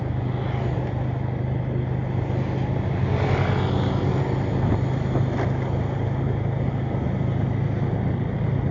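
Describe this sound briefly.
Motorcycle engine running at a steady cruise, with road noise and other motorbikes and cars in the traffic around it.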